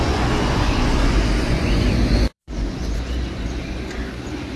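Motor vehicle running on a road, a steady noise with a low rumble. The sound drops out completely for a moment about halfway, then carries on a little quieter.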